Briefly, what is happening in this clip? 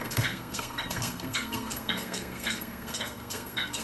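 Light metallic clicking and clinking of a cuckoo clock's brass chains and hooks being handled and pulled through the case, over a steady ticking.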